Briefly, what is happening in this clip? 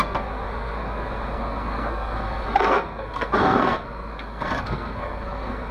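Komatsu PC300 excavator's diesel engine running steadily while its upper structure swings round on the trailer.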